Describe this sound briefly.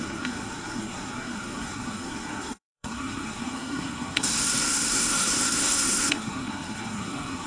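Steady hiss.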